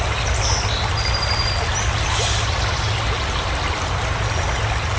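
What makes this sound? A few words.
running water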